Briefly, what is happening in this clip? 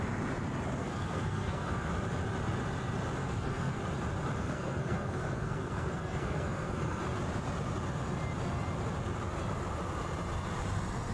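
Steady drone of a small propeller plane's engine and propeller, heard inside the cabin in flight.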